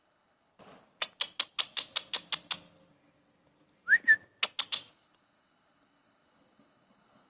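A person clicking their tongue rapidly, about eight sharp clicks in a row, then a short rising kissing chirp and three more clicks: voice cues driving a loose horse on.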